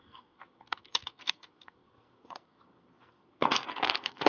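Handling noise from a phone held close to its microphone: a few scattered clicks about a second in, then a run of loud rubbing and scraping near the end.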